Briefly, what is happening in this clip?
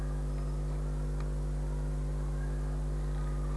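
Steady electrical hum at an even level, with a few faint clicks.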